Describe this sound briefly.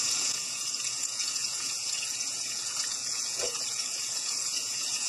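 Flour-dusted sardines sizzling as they shallow-fry in oil in a frying pan: a steady hiss full of fine crackles.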